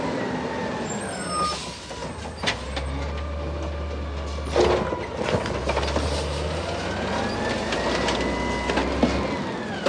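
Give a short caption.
Automated side-loader garbage truck working its lifting arm: the diesel engine revs up and down again and again with a rising and falling whine, over a steady low rumble. Several sharp bangs come as carts are lifted, shaken out and set down.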